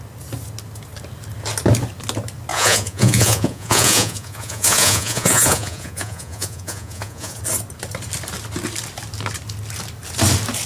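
Plastic packaging rustling and tearing as a box of trading cards is opened and a bag of card packs is pulled out. It comes in a run of crinkly bursts from about two seconds in to about six seconds, then quieter handling, and one more burst near the end.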